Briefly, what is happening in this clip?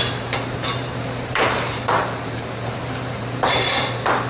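Chef's knife cutting a rolled egg crepe into julienne strips, the blade knocking on the cutting board in a few quick groups of strokes with pauses between. A steady low hum runs underneath.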